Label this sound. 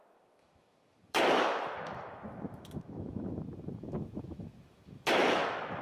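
revolver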